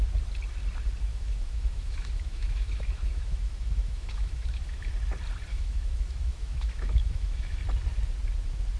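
Oars of a rowed drift boat working in their oarlocks, with scattered short knocks as the blades dip and pull, over a steady low rumble.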